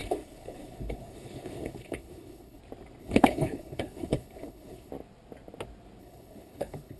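Plastic lower dash trim panel being handled and fitted into place: scattered light clicks and knocks of plastic, with a louder cluster of knocks about three and a half seconds in.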